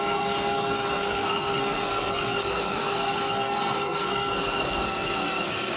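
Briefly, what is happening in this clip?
Bosch 2000 W electric meat grinder's motor running steadily with a whine.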